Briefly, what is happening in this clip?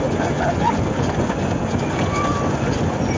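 Roller coaster train rattling and clattering along its track in a steady, loud run, with faint rider voices over the clatter.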